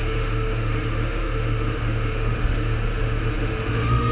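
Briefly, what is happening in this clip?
Kawasaki Ninja ZX-6R's inline-four engine idling.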